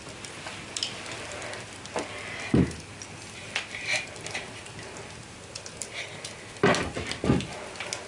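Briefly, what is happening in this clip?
Wooden-framed hourglass handled and set down on a wooden mantel shelf: sparse light clicks and knocks.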